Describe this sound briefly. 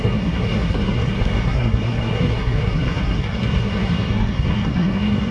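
A bell dings steadily.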